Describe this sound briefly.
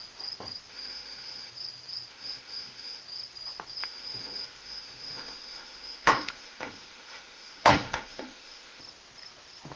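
Cricket chirping steadily in a quick, even run of high chirps.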